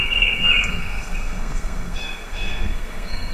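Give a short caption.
Wild turkey tom gobbling in short rattling bursts.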